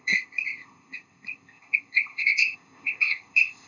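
Marker squeaking faintly on a whiteboard while writing, a string of short, irregular high-pitched chirps.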